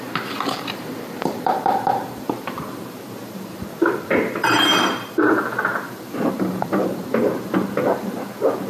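A spoon tapping and scraping against a saucepan and a cup as cocoa powder is added to condensed milk and stirred in. A quick cluster of sharp taps comes about one and a half seconds in, followed by scattered scraping and stirring noises.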